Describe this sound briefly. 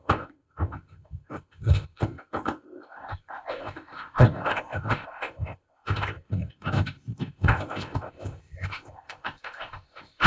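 Irregular rustling, scraping and knocking from hands and a plastic fuel line being worked through a car's fuel tank access opening, with many short sharp knocks.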